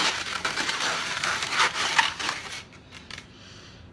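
Latex modelling balloons rubbing and scraping against each other in irregular bursts as a long 160 balloon is twisted and wrapped around a balloon sculpture, dying down about three seconds in.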